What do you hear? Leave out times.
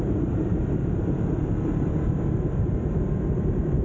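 Ducati Multistrada motorcycle on the move, its engine running steadily under heavy wind rush on the camera microphone.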